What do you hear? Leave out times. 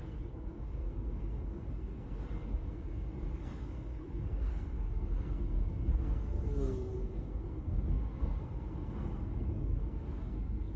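Steady low road and engine noise inside a moving car's cabin, with a few faint knocks now and then and a brief small squeak late on.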